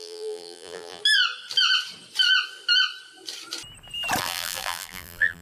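Chestnut-mandibled toucan calling: a run of short, yelping notes that drop in pitch, mostly in quick pairs. It stops about two-thirds of the way in and gives way to a brief noisy rush of sound.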